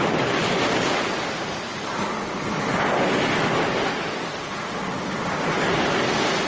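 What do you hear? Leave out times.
Rough, stormy surf.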